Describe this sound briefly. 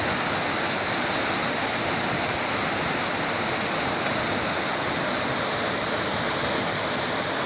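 Waterfall pouring over rock into a pool: a steady, even rush of falling water.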